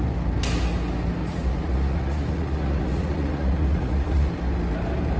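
Steady low hum and noise, with a sharp click about half a second in and a few short, fainter hisses after it.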